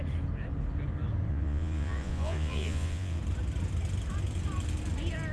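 Car ferry's diesel engines running with a steady, deep low rumble as the boat pulls away from the dock.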